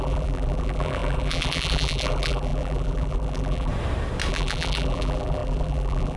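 Ratchet wrench clicking as it is swung back while tightening the head bolts of a General Pump pressure-washer pump. There are two quick runs of clicks, one about one and a half seconds in and one about four and a half seconds in, over a steady low hum.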